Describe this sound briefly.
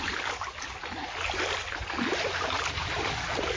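A person wading through knee-deep river water, each step splashing and sloshing in an irregular run.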